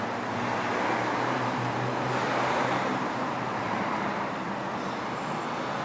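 Road traffic: cars driving past with tyre and engine noise, loudest as one passes about two and a half seconds in.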